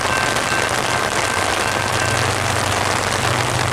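Heavy rain falling, a steady hiss, with a faint low hum underneath.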